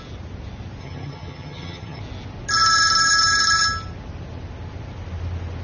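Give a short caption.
A telephone ringing.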